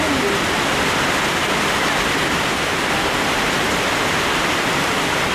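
Heavy rain falling steadily, an even hiss of rain with no breaks.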